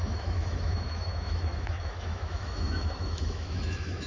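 Three EMD GP20 diesel locomotives, each with a turbocharged 16-cylinder engine, approach at the head of a freight train with a steady low rumble.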